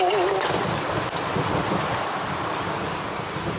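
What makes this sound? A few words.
background noise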